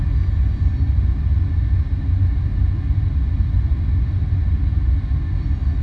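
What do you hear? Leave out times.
Cabin noise of a Boeing 737-800 descending on approach, heard from a window seat beside the wing: a steady low rumble of its CFM56 engines and rushing air.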